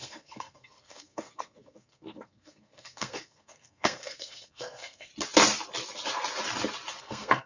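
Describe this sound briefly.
Irregular clicks, taps and knocks of small objects being handled.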